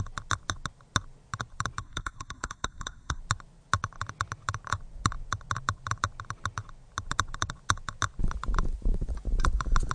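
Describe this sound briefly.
Fast, dense crackling and scratching right against the microphone, as in ASMR ear triggers.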